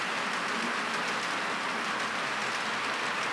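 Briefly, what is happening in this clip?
Model train freight cars rolling past on the track: a steady whirring rattle of small metal wheels on rail, with many quick light clicks from wheels passing over rail joints.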